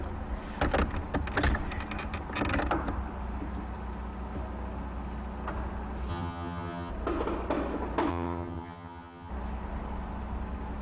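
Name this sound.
hum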